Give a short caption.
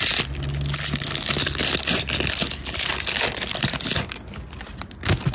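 Foil Yu-Gi-Oh booster pack wrapper being torn open and crinkled by hand.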